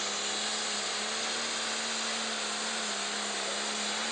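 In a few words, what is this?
tractor engine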